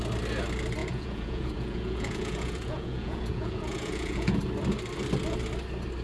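Engine of a John Deere utility vehicle running steadily as it drives along, with a few short knocks and rattles about four and a half seconds in.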